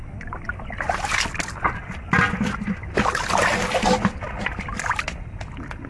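Shallow muddy water sloshing and splashing as bare hands scoop and grab fish, in irregular bursts, with one sharp knock a little before halfway.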